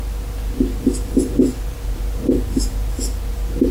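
Marker writing on a whiteboard: about eight short, faint taps and strokes as figures are written.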